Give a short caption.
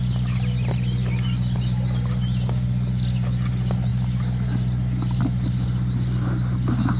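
A horse nosing into and eating from a plastic feed bucket, with scattered soft clicks and knocks, over a steady low hum and birds chirping.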